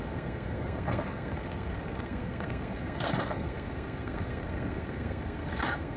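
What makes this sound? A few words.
wind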